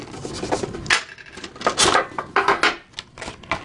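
Clear plastic wrapping crinkling and rustling as it is handled, with the tin being moved: about half a dozen short, sharp rustles and scrapes spread over a few seconds.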